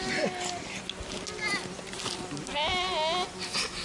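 Sheep bleating: a short call about one and a half seconds in, then one long bleat with a wavering, trembling pitch about three seconds in.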